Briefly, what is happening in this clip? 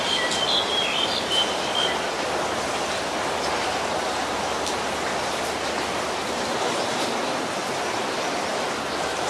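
Black-collared starlings calling.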